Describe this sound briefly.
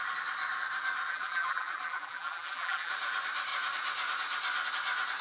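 Märklin H0 model trains running on the layout track: a steady rattling hum of wheels and motors.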